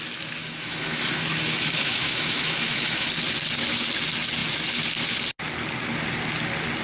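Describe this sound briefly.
Sliced onions, shrimp and garlic sizzling in hot oil in a non-stick pan as a wooden spoon stirs them.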